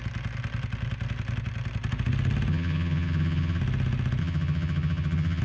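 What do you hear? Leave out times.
Ducati Monster S4Rs's 998 cc L-twin engine idling at about 1,000 rpm.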